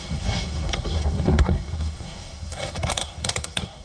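Allen wrench turning a screw on a metal brace bracket: small metallic clicks and scraping, with a quick run of sharp clicks about three seconds in.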